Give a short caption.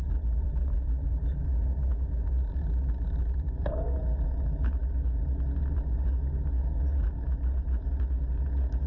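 Wind buffeting a GoPro action camera's microphone while riding a bicycle on a paved path: a loud, steady low rumble.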